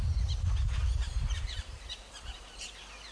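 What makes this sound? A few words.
noise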